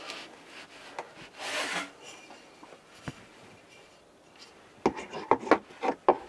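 A wooden toilet-paper holder rubbing and scraping against a wooden panel. From about four and a half seconds in comes a quick run of sharp wooden knocks and clicks as it is worked onto its mounting screws.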